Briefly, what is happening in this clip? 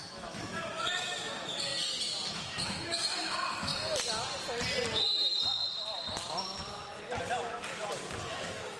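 Indoor basketball game on a hardwood court: a ball bouncing and players' voices calling out, echoing in the large hall. A few short high whistle blasts.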